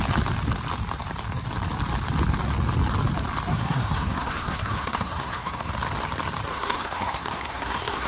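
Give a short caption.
Steady rain falling and pattering on an umbrella held overhead.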